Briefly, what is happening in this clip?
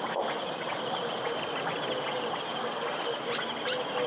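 Steady chorus of insects and frogs: a continuous high-pitched trill, with many short clicking calls scattered through it.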